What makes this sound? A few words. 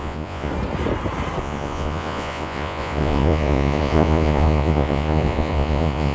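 tractor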